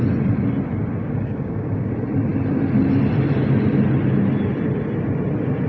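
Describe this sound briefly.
Passenger train hauled by an electric locomotive rolling past a station platform.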